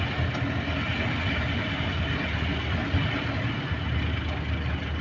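Passenger jeepney's engine running steadily under way, heard from inside the cab as a low, even drone with road noise.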